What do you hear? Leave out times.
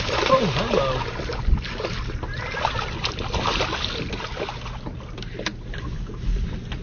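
A bass boat sits on open water with a steady low hum and water lapping at the hull.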